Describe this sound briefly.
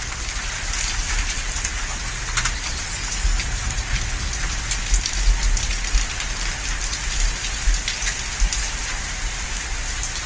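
Steady rain falling during a thunderstorm, a continuous hiss with many separate drop hits close by.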